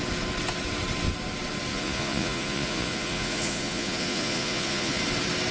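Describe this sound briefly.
Clausing 6903 metal lathe running under power with its variable-speed drive while a carbide tool takes a cut on a steel bar: a steady running noise with a held hum.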